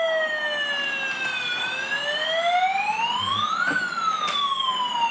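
Toy fire truck's siren sound wailing: a tone that falls slowly for about two seconds, rises again over the next two, then starts falling once more.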